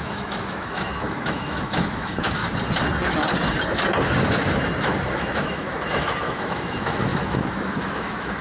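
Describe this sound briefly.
Small steam tank locomotive rolling slowly past.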